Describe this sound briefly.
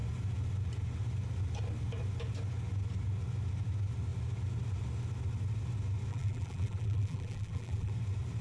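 Beckett oil burner firing steadily on an old oil boiler: its blower motor, pump and flame make a loud, steady low hum.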